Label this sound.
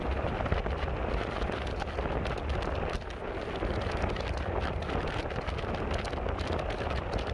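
wind noise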